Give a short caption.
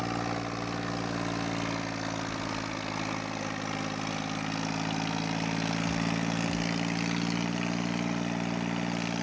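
Escort tractor's diesel engine running steadily under load as it drives through loose sand.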